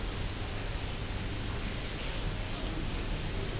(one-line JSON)
{"title": "Perugia, Italy - quite recording in via dell'indipendenza", "date": "2014-05-23 13:03:00", "latitude": "43.11", "longitude": "12.39", "altitude": "462", "timezone": "Europe/Rome"}